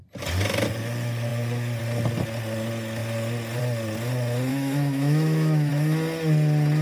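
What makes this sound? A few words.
nitro engine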